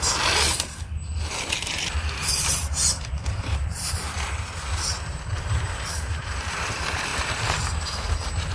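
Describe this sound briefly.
Brushed 4WD RC rock crawler (Axial Capra 1.9) running slowly over rock: a steady low drivetrain drone under irregular scrapes and clicks as the tyres and chassis rub and knock against the stone, a little louder in stretches.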